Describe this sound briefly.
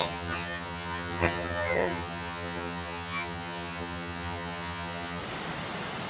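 Steady rush of a waterfall and stream running over rocks.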